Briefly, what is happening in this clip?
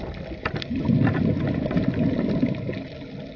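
Scuba regulator breathing underwater.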